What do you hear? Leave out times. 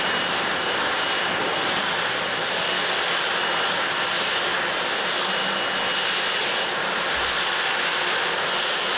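Jet engines of a Japan Airlines Boeing 777-200ER taxiing on a wet apron: a loud, steady rush with a thin high whine that comes and goes.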